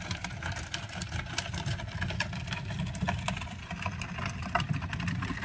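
Loaded two-wheeled plastic wheelbarrow rolling over a gravel driveway: a steady low rumble with frequent small clicks and rattles.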